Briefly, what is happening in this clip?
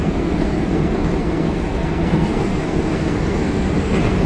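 Scania L94UB single-deck bus heard from inside the saloon while under way: steady diesel engine and road rumble, with a few short knocks and rattles scattered through it.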